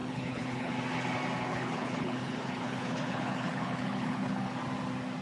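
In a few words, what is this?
truck engine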